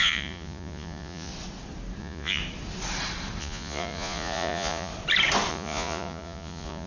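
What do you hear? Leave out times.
Budgerigars chirping in short, scattered calls, with light clicks from a wire cage being handled.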